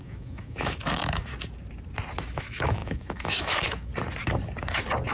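Pages of a paper booklet being turned and handled, rustling in several short bursts with brief quiet gaps between them.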